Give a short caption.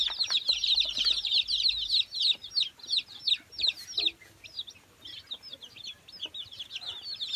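A brood of baby chicks peeping, many high, quick calls overlapping in a steady chorus.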